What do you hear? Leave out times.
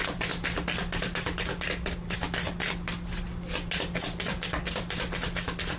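Tarot cards being shuffled by hand.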